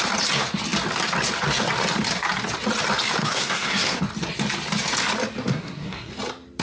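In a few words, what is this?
utensil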